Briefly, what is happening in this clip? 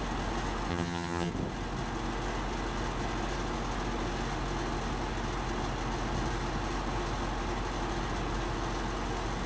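NJ Transit NABI 40-SFW city bus idling at the kerb with a steady low drone.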